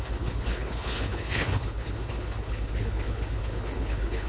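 A steady low pulsing hum at about eight beats a second, from an unseen kitchen appliance. About a second in comes a brief rustle of dry pound-cake crumbs being crumbled by hand onto a trifle.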